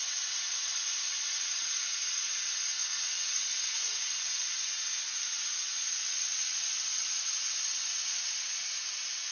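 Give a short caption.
Wood-Mizer WB2000 wide band sawmill cutting through a log.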